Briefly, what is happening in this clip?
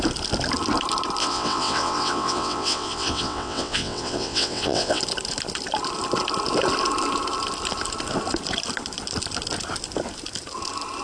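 Water sloshing and bubbling around the camera, heard underwater while snorkeling, with scattered clicks and gushes.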